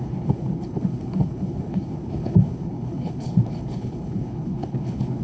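Pencil writing on a paper worksheet in short strokes, with one sharp tap about halfway through.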